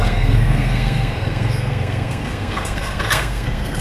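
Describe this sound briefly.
A motor vehicle passing on the street.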